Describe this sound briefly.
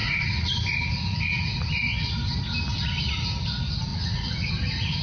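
Forest ambience: a steady, high-pitched insect drone, with birds chirping in short repeated phrases throughout, over a low rumble.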